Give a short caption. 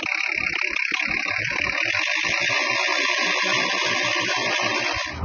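A car engine running hard during a burnout with tyre noise.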